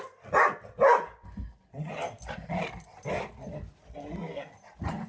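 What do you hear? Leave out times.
Dog barking in play.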